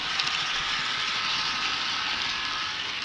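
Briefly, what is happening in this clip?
An HO-scale model train running along the track, heard from a camera riding on it: a steady hiss of wheels on rail with a faint steady whine and a few faint clicks.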